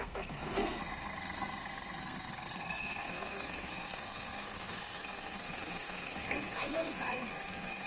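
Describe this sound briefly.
Crash-damaged Mahindra Bolero's engine starting and running with its front end stripped open.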